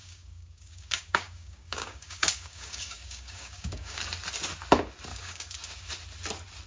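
Bubble wrap crinkling and rustling as it is pulled off a metal tube, a shotgun magazine tube, with several sharp clicks and one louder knock about five seconds in.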